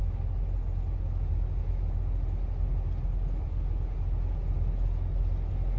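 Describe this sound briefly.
Steady low rumble of a vehicle's engine and tyres on a paved road, heard from inside the cabin while driving.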